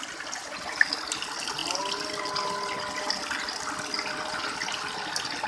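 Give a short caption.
Thin streams of water trickling steadily from a row of cow-head wall spouts and spattering onto a metal drain grate below.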